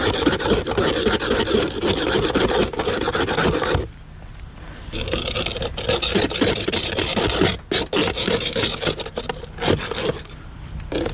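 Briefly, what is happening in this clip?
Ice scraper rasping over and over across a car window's glaze of freezing-rain ice, in runs of strokes broken by a few short pauses.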